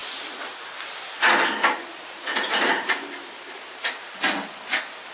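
White Java sparrow sneezing again and again in a fit that won't stop: a string of short, sharp little sneezes, some single and some in quick clusters, starting about a second in.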